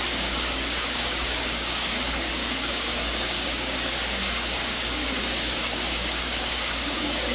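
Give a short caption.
Water pouring steadily from an artificial rock waterfall into a fish tank: an even, unbroken rush of falling and splashing water, with a low rumble underneath.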